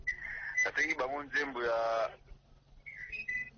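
A person talking in short phrases over a faint steady low hum, with brief steady high tones between the phrases.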